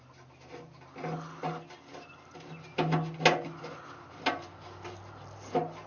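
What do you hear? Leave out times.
Irregular clicks, taps and scraping of a wrench on the lid hinge bolts of a Maytag Model 31 washer as they are loosened, metal knocking on the aluminum lid.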